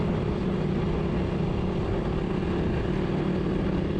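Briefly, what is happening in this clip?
Suzuki Raider 150's single-cylinder four-stroke engine under way.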